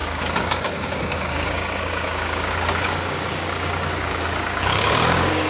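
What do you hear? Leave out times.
Sonalika DI-50 Sikander tractor's diesel engine running while hitched to a heavily loaded trailer.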